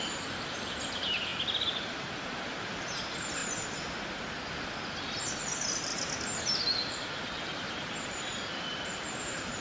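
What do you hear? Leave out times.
Birdsong: many short chirps and whistles over a steady hiss of background noise.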